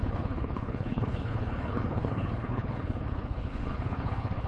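Royal Enfield Classic 350's single-cylinder engine running steadily while riding, its fast firing pulses heard close up from the rider's position.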